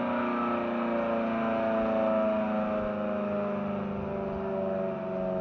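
Federal Signal Model 5T three-phase storm siren sounding a loud, continuous steady tone with a stack of overtones, its motor powered through a rotary phase converter.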